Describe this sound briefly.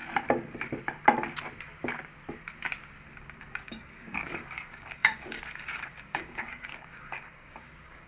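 Small crab shells cracking and snapping as they are broken apart by hand over a wooden mortar, with a metal spoon clinking in the bowl.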